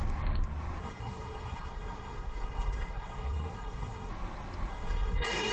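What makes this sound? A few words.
car horn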